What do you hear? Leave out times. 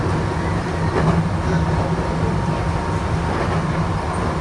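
Chichibu Railway electric train running on the line, heard from inside the front of the car: a steady rumble of wheels on rail, with occasional clicks over rail joints and a faint whine that comes and goes.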